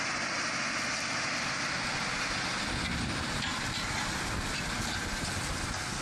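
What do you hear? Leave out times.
John Deere 9620RX quad-track tractor's diesel engine running steadily under load as it pulls a Horsch Joker 12 RT disc cultivator through the soil, with a dense steady hiss over the engine.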